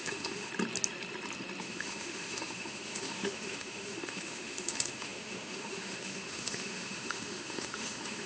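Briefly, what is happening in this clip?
Bathroom tap running steadily, its water streaming out of a whale-shaped spout into the sink basin, with irregular small clicks and splashes as a cat laps at the stream with its tongue.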